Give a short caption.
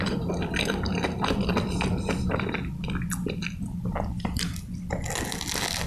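Close-miked chewing of a turkey shawarma, with many small wet mouth clicks.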